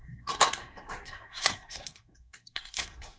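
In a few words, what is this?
packaging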